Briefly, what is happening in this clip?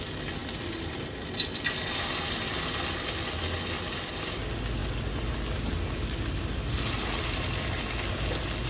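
Hot oil in a pan sizzling as pieces of battered food are dropped in one after another.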